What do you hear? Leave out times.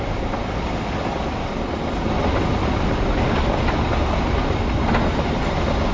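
Vehicle driving along a forest road.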